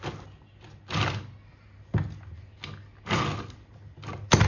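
Freemir hand-cranked manual chopper being turned, its blades chopping whole red chillies in the bowl: short rough grinding bursts with knocks, about once a second. The going is hard because the chillies are tough and were not cut first.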